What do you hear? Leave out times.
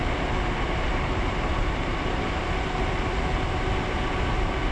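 Lyric Graffiti electric bike cruising at around 30 mph: wind rushing over the microphone and tyre noise, with a steady electric-motor whine.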